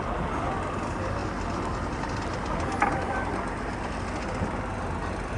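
Boat engine running with a steady low rumble amid waterside background noise, with one short sharp click about three seconds in.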